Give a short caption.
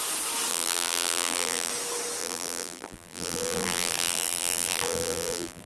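Table saw running and ripping pine boards.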